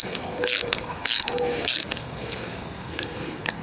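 Grey coupling collar of a garden hose mender being twisted tight by hand on its threads: four short scrapes about half a second apart, then a few faint ticks.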